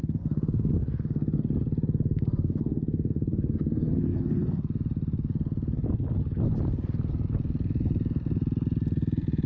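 Yamaha dirt bike engine idling steadily, left running while the bike lies on its side after a crash.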